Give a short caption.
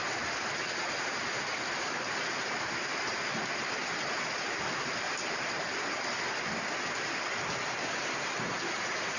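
Heavy rain falling steadily, an even hiss that holds level throughout.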